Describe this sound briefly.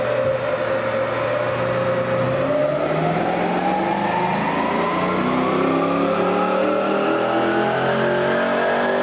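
Holden VF Commodore SS-V Redline's 6-litre V8, fitted with a mild cat-back exhaust, on a chassis dyno power run.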